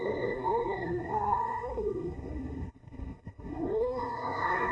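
Two cats caterwauling at each other in a face-off: long, drawn-out, wavering yowls that overlap at times. They break off briefly about three seconds in, then a new yowl rises.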